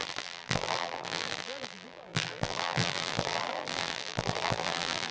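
Lesli 'Böse Sekretärin' 20 mm, 19-shot fireworks cake firing: a rapid series of sharp bangs from its shots bursting in the air, over a dense crackling from the glittering stars.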